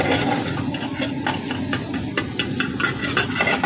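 A flat metal spatula scraping and clinking irregularly against a black iron pan as egg bhurji is stirred and fried, over a steady low hum.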